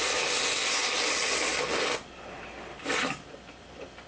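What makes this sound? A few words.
noodle slurping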